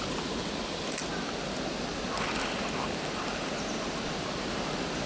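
Steady rush of flowing stream water, with one sharp click about a second in.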